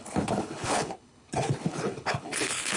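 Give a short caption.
Bubble wrap crinkling and tearing as a bubble-wrapped bottle is unpacked from a cardboard box, with rustles and knocks from the cardboard.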